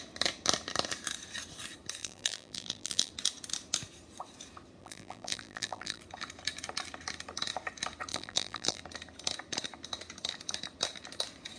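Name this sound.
fingernails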